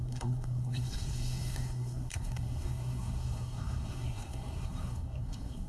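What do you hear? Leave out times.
Baitcasting reel being worked.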